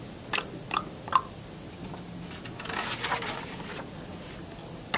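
Picture-book pages being handled and turned: a few faint taps, then a brief paper rustle about three seconds in.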